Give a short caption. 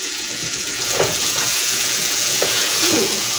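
Chicken drumsticks sizzling in a pot, the hiss starting as the lid comes off.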